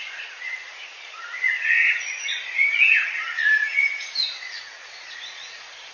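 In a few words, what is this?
birds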